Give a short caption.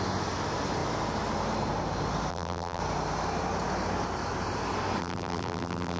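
Road traffic: a steady rush of car engines and tyres with a low hum.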